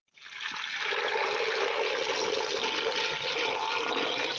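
Water poured in a steady stream into an aluminium pot over pieces of smoked pork, dried chillies and spices, splashing as the pot fills; the pour begins about half a second in.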